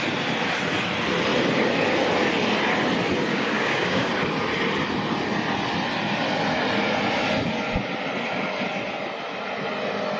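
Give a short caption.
Eurocopter EC130 helicopter running, its turbine and rotor noise steady as it lifts off and climbs away.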